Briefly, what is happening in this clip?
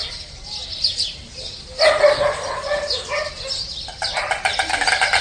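Repeated short animal calls, dog-like barks and yelps.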